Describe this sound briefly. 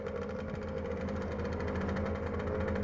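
1978 Suzuki PE 175's single-cylinder two-stroke engine idling steadily while it warms up after a cold start.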